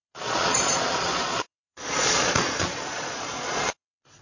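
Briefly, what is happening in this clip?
Soviet 'Breżniewka' (Prymus) petrol camping stove, a copy of the Optimus Hunter, burning with a steady loud hiss under a pot of water. The sound comes in several stretches that cut off suddenly, with sharp metal clinks and knocks from handling the stove and pot in between.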